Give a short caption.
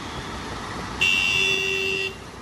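City road traffic.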